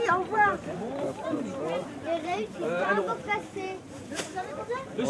Pl. du Maréchal Foch, Saint-Omer, France - Marché de St-Omer
St-Omer
Ambiance du marché du samedi matin
les fruits et légumes.
26 March 2022, 10:00